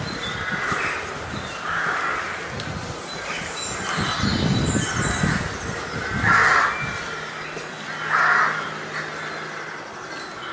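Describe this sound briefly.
Crow-family birds cawing repeatedly.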